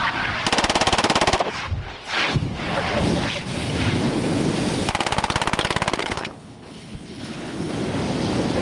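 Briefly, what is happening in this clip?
HK MP7 submachine gun (4.6×30mm) firing at a propane tank, with two rapid full-auto bursts.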